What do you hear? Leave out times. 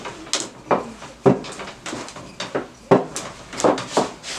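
Wooden rolling pin rolling out thin pizza dough on a kitchen table: a run of sharp wooden knocks at irregular intervals as the pin is pushed back and forth, with a soft rubbing of the pin over the dough between them.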